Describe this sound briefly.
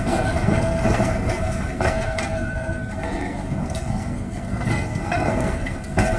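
Blackpool Balloon double-deck tram rolling slowly over depot trackwork. Its wheels give a steady high squeal that fades in and out on the curve, with rumbling and a few sharp clunks as they cross rail joints and points.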